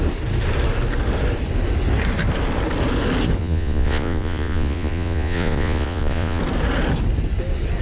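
Heavy wind buffeting the microphone as a mountain bike rolls over a dirt jump line, with the tyres running on packed dirt under it. About four short sharp knocks from the bike come through at intervals of a second or two.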